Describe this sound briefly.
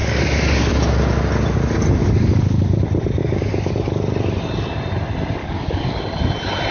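Boeing 777-300ER's GE90 jet engines on final approach, passing low overhead.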